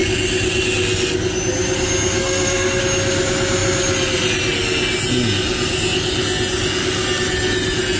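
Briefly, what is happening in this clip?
Electric angle grinder running steadily and cutting into the stock steel muffler of a TVS Apache RR 310, its whine dipping and recovering in pitch as the disc bites.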